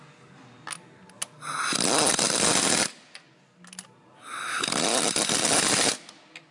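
A power wrench with a socket on an extension runs two engine-mount nuts down onto their studs, in two separate bursts of about a second each, with a couple of light clicks before the first.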